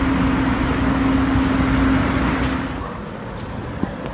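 Street traffic: a vehicle running with a steady hum over road noise, which cuts off about three seconds in. A quieter street background follows, with a few faint clicks.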